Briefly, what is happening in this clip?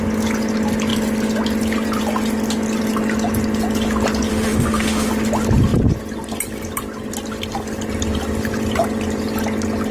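Water swirling and trickling in a whirlpool vortex over a steady hum, with scattered small splashes and drips.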